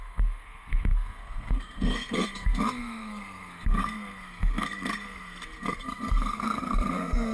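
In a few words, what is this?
motorcycle engine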